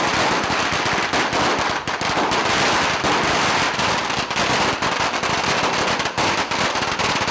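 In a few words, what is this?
firecrackers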